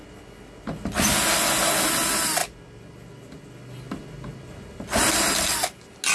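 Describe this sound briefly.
Cordless drill-driver unscrewing the fixing screws of a TV's power board and its sheet-metal bracket, in about six short runs of motor whine.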